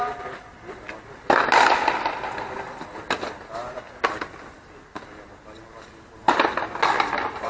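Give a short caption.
Frontenis rubber ball knocked by rackets and off the frontón wall and floor in sharp, irregular knocks.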